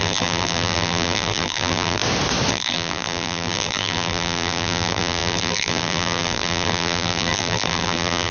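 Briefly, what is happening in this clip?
Knife whittling a wooden stick: irregular, sharp cutting and scraping strokes, a dozen or more, over a steady background hiss.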